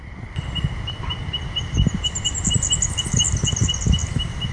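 Outdoor wildlife calls: a regular high chirping, about four short chirps a second, begins just under half a second in, joined about one and a half seconds in by a burst of higher bird twittering. Low rumbling knocks from wind and handling on the microphone run beneath.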